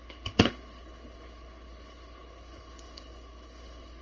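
Two quick knocks of a hard object set down on a craft table about half a second in, the second much louder, then faint light clicks of hands handling stones and craft pieces over a low steady hum.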